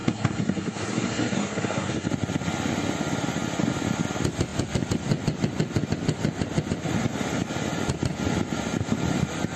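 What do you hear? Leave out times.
Automatic weapons fire, rapid and almost continuous.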